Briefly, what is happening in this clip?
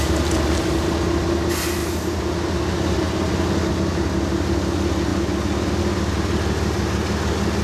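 A CSX freight train's lashed-up diesel locomotives approaching and passing close by, their engines running with a low rumble and a steady hum.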